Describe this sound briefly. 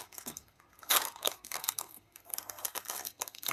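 A snack-bar wrapper crinkling and crackling as it is handled and opened.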